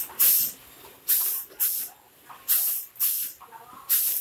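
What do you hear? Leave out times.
Automatic vertical pouch packing machines for masala powder running in a steady cycle.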